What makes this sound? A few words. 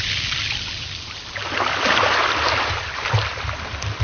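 waves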